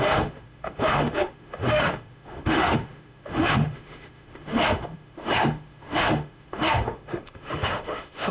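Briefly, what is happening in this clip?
A triangular metal file rasping back and forth over a carved wooden walking stick, shaping and rounding the diamonds of a quilted pattern.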